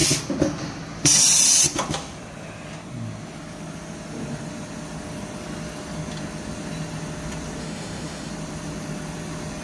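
Heat-shrink tube insertion and baking machine: a short burst of hissing air just at the start and another about a second in, each about half a second long, with light mechanical clicks between. After that the machine runs with a steady low hum.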